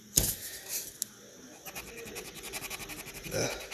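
Wax crayon scribbling on paper, a fast run of faint scratchy strokes starting about two seconds in, after a single knock near the start.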